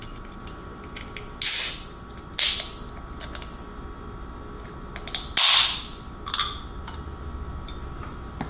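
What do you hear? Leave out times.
A can of mango drink being opened and poured into a glass.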